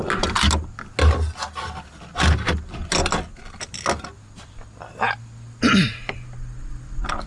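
Handling noises in a car's interior: a run of irregular clicks, knocks and rattles, with a heavier thump and scrape about five and a half seconds in.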